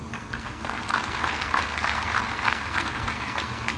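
Audience applauding: a dense patter of many hands clapping that starts about a third of a second in and builds over the first second.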